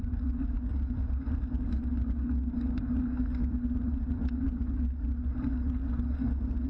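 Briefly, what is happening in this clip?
Steady low wind and road rumble on a bicycle-mounted action camera while riding in traffic.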